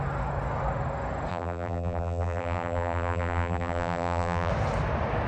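Air-conditioning condenser unit running: a steady rushing noise over a low hum.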